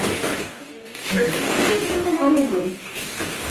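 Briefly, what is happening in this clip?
Knocks and rustling of packaging as a leather recliner is unwrapped and shifted about, with cardboard and plastic wrapping being handled.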